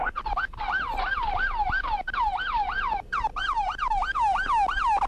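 Police car siren in yelp mode: a fast, even run of wailing pitch sweeps, each dropping from high to low, about four a second.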